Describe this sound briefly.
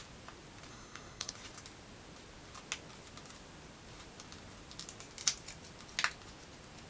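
A sheet of paper being folded and creased by hand into a pop-up stair shape: scattered, irregular crisp snaps and crackles as the folds are pressed in, over a faint steady hiss.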